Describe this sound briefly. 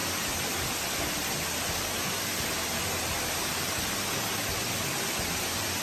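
Waterfall pouring down a cliff of columnar basalt: a steady, even rush of falling water.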